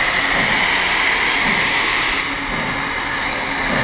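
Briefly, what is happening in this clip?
Nickel Plate Road 765, a 2-8-4 Berkshire steam locomotive, standing and blowing off its built-up excess steam with a loud, steady hiss, so the engine can cool down.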